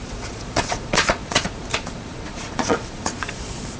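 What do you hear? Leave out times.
A deck of oracle cards being handled, with a card drawn off the deck and laid down: a string of short, irregular crisp clicks and snaps.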